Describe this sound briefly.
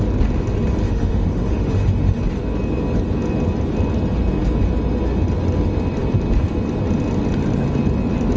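Airbus A319 on its takeoff roll, heard inside the cabin at a window seat.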